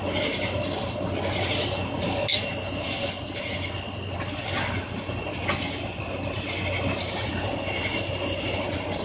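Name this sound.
cicada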